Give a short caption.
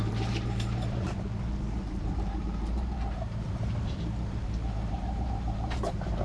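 Fishing boat's engine running steadily under way, a low drone, with a few short knocks and clatters on board.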